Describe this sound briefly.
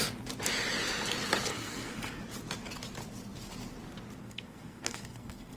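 Pokémon trading cards handled and set down on a play mat.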